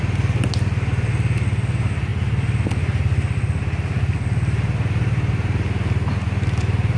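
Low, steady hum of a small engine running at an even speed, with a couple of faint clicks.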